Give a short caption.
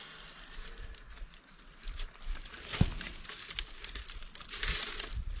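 Split kindling being placed by hand onto a newly lit birch-bark fire in a steel fire pit: wood knocking on wood.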